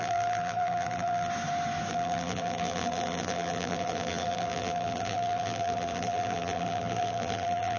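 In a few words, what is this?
level crossing bell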